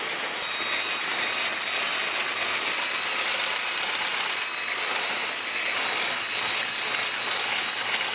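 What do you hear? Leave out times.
Hand-held electric whisk running steadily, its wire whisk whirring against a ceramic bowl as oil is beaten into egg yolk to emulsify a mayonnaise.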